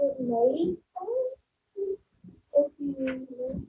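A quieter voice speaking in short, broken phrases over a video call's audio, much softer than the main speaker.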